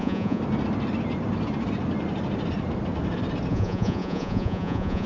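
Steady low outdoor rumble with faint bird calls over it, including a short run of quick chirping calls about three and a half seconds in.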